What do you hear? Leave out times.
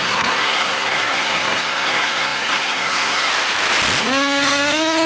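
Onboard sound of an FPV model plane.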